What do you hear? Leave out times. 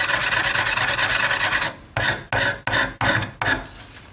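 Metal wire brush scrubbing stubborn rust off a steel knife blade by hand.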